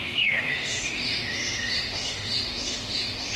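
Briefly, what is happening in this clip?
Birds chirping in recurring clusters of quick, high notes, over a faint steady low hum.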